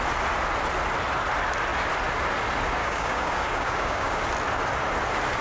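Steady outdoor wind-and-water noise off choppy harbor water, with a low wind rumble on the microphone.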